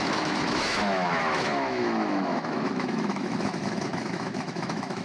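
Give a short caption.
Two-stroke V8 engine on a stand, running on open headers and revved by hand. It is blipped sharply several times, each rev gliding back down toward idle.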